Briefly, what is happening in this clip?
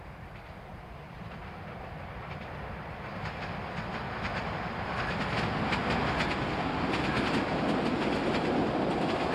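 Narrow-gauge passenger train running past with its wheels clattering over the rail joints.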